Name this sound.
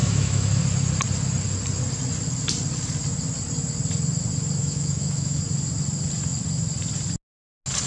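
engine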